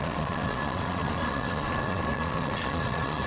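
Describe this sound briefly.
Motor-driven rice-dough roller machine running steadily, a hum with a steady whine, as its two steel rollers press rice dough into thin sheets.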